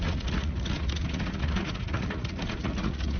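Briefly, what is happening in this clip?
Heavy rain mixed with hail pelting a car's roof and windshield, heard from inside the car: a dense, steady patter of countless small impacts over a low rumble.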